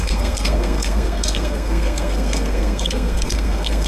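People chewing a meal of rice, dal and fish curry eaten by hand, close to the microphone: irregular wet mouth clicks and smacks, over a steady low hum.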